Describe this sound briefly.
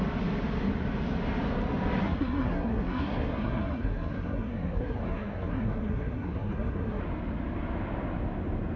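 Boeing 777-200ER's twin Rolls-Royce Trent 892 jet engines at take-off climb power, passing overhead and climbing away.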